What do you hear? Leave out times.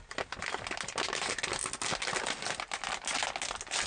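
Foil-lined snack bag being crinkled, torn open and spread flat.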